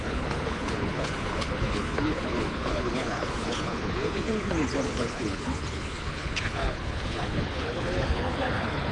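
Steady low outdoor rumble with faint, indistinct voices talking now and then.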